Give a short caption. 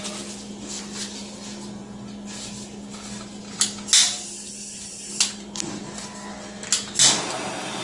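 Light handling clicks and taps of a plastic pour cup and items on a tabletop, a few sharp taps scattered through, over a steady low hum.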